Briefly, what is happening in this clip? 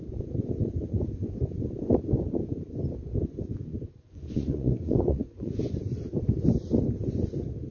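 Wind buffeting the microphone: a loud, continuous low rumble that rises and falls.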